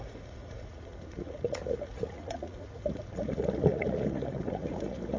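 Muffled underwater gurgling and sloshing picked up through a GoPro's waterproof housing, uneven in level, over a steady low hum.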